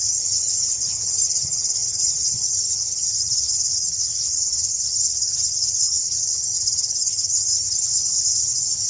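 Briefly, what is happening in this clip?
A steady, high-pitched insect chorus.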